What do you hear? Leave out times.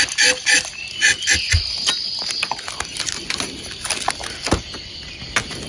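Rubber-tapping knife shaving a thin strip of bark from a rubber tree's tapping panel.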